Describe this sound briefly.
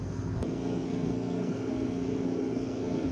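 A 300 hp outboard motor running steadily at cruising speed, pushing a center-console boat over choppy water with a rush of wind and spray.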